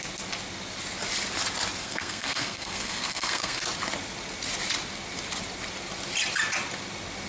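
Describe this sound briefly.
A budgerigar chewing and tearing at the leaves of a houseplant. Quick crackling nibbles and small clicks come in scattered clusters.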